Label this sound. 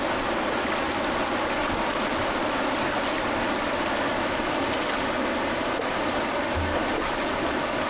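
stream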